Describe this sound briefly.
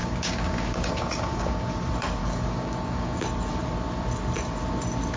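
A cat wand toy's fluffy lure being flicked and dragged across carpet.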